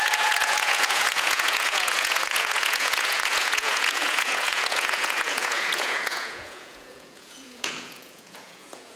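Audience applauding, the clapping dying away about five and a half seconds in. A couple of faint knocks follow near the end.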